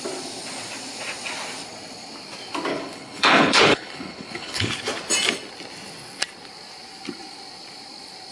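Two loud, short blasts of air about three and a half seconds in, then several smaller puffs, blowing loose sand out of a green-sand mold's cavity and gates; a sharp click follows near the end.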